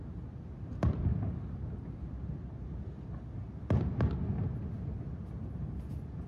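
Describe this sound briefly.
Aerial firework shells bursting.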